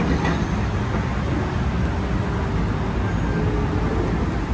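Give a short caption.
Vehicle running: a steady low rumble of engine and road noise.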